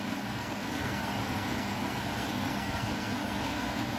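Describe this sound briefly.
Kitchen fan running steadily: an even whir with a constant low hum.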